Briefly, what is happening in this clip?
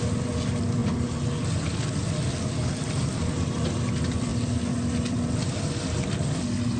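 A steady machine-like hum over a continuous rushing noise.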